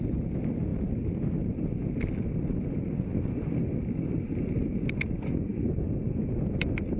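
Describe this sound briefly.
Steady wind rush on the microphone of a camera mounted on a moving bicycle, with road noise underneath.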